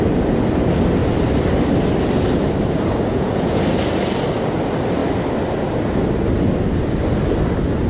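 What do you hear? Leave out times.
Ocean surf breaking over rocks and washing up a sandy beach: a steady low rush of waves.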